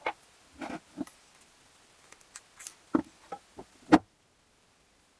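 Small metal parts (a bearing and thin washers or shims) being handled and set down on a wooden workbench: a scatter of light clicks and knocks, the loudest a little past four seconds in.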